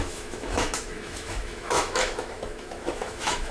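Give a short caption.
Cardboard trading-card box being handled and opened: irregular rustling and scraping, with a few sharp taps.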